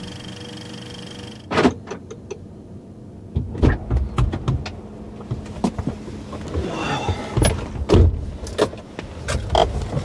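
Someone getting into a car: the door opening, then a run of irregular knocks, clicks and clothing rustles as he settles into the seat, with one loud thud a little past halfway.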